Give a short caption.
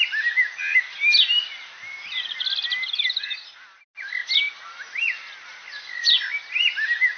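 A busy chorus of small birds chirping and twittering, high-pitched.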